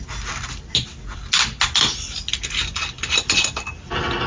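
Screw cap of a wine bottle being twisted open: a run of short, sharp metallic clicks as the seal gives, the loudest three coming close together about one and a half seconds in, followed by a few smaller ticks.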